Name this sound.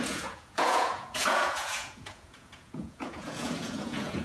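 drywall knife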